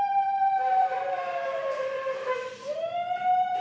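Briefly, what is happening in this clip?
Conch shell (shankha) blown in long, steady horn-like notes, sounded for a Bengali blessing ritual.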